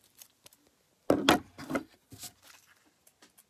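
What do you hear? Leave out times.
Handling noise.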